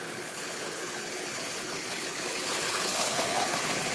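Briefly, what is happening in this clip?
Model railway locomotives and rolling stock running on the track: a steady whirr of small electric motors and wheels on rail.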